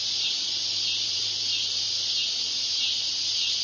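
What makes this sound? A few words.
insects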